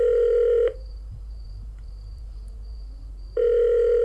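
Telephone ringing tone heard on the line: a steady low tone lasting about a second, a pause of nearly three seconds, then the tone again near the end. This is the call ringing through at the other end before it is answered.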